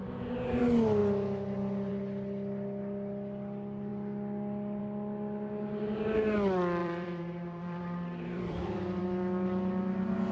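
Club race cars on a formation lap driving past one after another at a steady, moderate pace with their engines held at constant revs. Three pass close by a few seconds apart, each dropping in pitch as it goes by; the last is a Volkswagen Golf IV race car.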